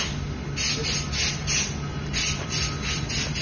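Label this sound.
spray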